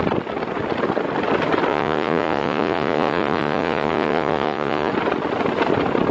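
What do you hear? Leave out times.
Mondial Turbo Force 8 40 cm eight-blade fan running at its top speed: a loud, steady rush of moving air with the motor's hum, heard close in front of the grille.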